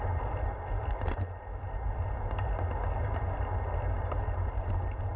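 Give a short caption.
Steady low wind rumble and tyre-on-pavement road noise picked up by a handlebar-mounted GoPro on a moving bicycle, with scattered small clicks and rattles from bumps in the path.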